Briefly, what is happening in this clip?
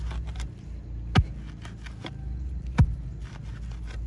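A wooden pole is jabbed down into soil again and again to punch a hole for a stake, each stroke a sharp thud. A few lighter strokes come first.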